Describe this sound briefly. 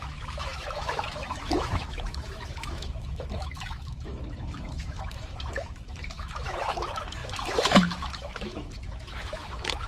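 Seawater sloshing and trickling in the gaps between concrete tetrapods, rising and falling in irregular surges.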